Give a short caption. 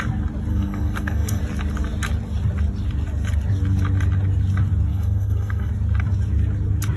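Scattered light clicks of a 10 mm socket wrench working a stubborn coil-pack bolt on the engine, over a steady low mechanical hum.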